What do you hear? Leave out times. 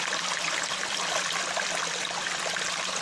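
Running stream: steady trickling, splashing water that does not change over the whole stretch.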